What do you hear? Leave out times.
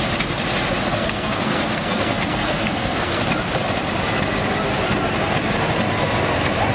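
Trucks rolling slowly past at close range, engines running steadily, with a white pickup towing a large enclosed trailer.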